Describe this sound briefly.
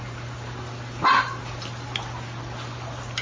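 A dog barking off and on.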